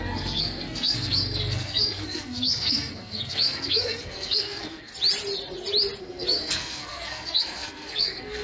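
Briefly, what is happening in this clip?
Sunbird calling: runs of short, high chirps repeated again and again, with a lower wavering bird call also heard a few times.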